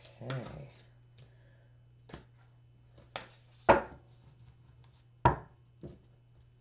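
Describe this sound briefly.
Large oracle cards being handled and laid down on a cloth-covered table: a scattered series of sharp slaps and clicks.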